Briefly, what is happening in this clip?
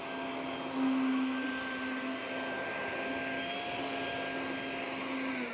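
A small wet/dry shop vacuum runs steadily as its hose nozzle sucks debris from carpet, giving a steady motor hum over rushing air. The suction noise swells briefly a few times as the nozzle moves.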